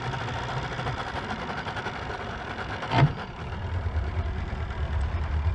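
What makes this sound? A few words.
outboard motor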